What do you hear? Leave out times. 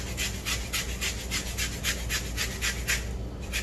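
Lemon rind scraped across a handheld flat rasp grater for zest.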